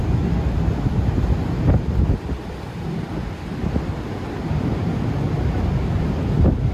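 Steady roar of the American Falls crashing onto the rocks and the churning river below, heard from the water, with wind buffeting the microphone in gusts about two seconds in and again near seven seconds.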